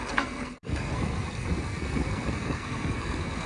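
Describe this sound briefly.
JCB 3DX backhoe loader's diesel engine running steadily.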